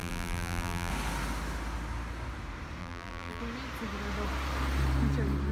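Car traffic on a town street: steady road and engine noise, with a car's low engine rumble growing louder over the last couple of seconds as it comes close. Brief voices near the end.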